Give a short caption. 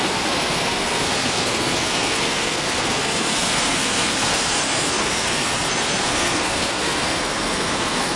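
Merced River whitewater and waterfall: a loud, steady roar of rushing, falling water.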